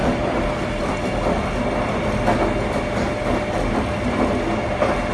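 Primus RS16 front-loading washing machine running a wash: the drum turning and wet laundry tumbling and sloshing, a steady rumble with small irregular surges and a faint steady hum.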